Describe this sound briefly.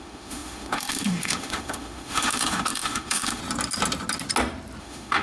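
Hand tools clicking and rattling on metal while the top mounting bolt of a power steering cooler is undone.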